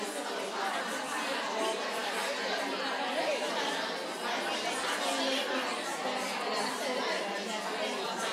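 An audience talking among themselves in pairs and small groups: many overlapping voices in a steady hubbub.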